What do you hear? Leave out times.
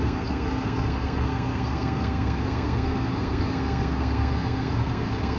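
Ford F750 crane truck's engine running steadily while the IMT knuckle-boom crane is worked and unfolded.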